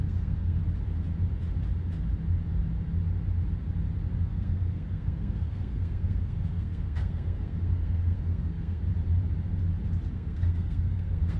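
Steady low drone of ship's engine-room machinery, with a few faint clicks as metal valve parts are handled.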